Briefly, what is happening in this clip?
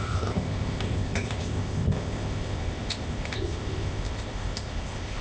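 Metal spoon clinking and scraping against a ceramic bowl while eating, about seven light clinks at irregular intervals.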